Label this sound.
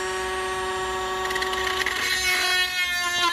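power drill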